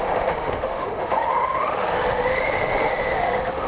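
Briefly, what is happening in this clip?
Traxxas E-Revo brushless RC truck driving, heard from its onboard camera: a steady motor whine that wavers in pitch, over rushing noise.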